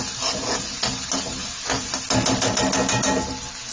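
Chopped onions and green chillies sizzling in oil in a kadhai as they are sautéed, while a metal spatula stirs and scrapes against the pan. The scraping clicks come thick and fast for about a second in the second half.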